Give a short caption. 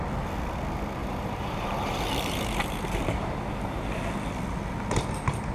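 Steady low rumble of outdoor noise, like road traffic, with a few sharp clicks and knocks from BMX bikes riding the concrete ramps.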